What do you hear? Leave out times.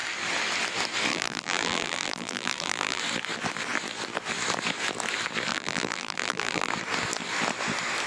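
Water rushing and splashing over rocks in a monsoon-swollen waterfall cascade, a steady hiss of white water.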